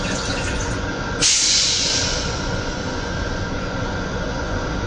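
Stainless steel toilet in an M7 railcar restroom flushing: rinse water runs down the bowl, then about a second and a half in a loud hiss starts suddenly and fades over a second or so. Underneath is the train's steady running hum.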